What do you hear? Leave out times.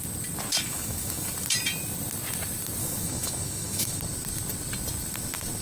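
Dry sticks and wooden poles clicking and knocking against each other as they are handled to stand up a tripod over a pile of firewood, with boots shuffling on dry dirt. A steady high hiss runs underneath.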